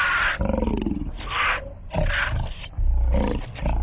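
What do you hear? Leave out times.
Two lions growling over a cheetah carcass as they feed: a run of repeated loud growls, one after another, with a deep rumble underneath.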